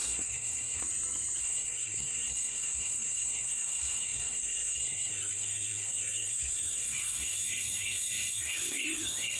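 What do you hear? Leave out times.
A steady, high-pitched drone of insects.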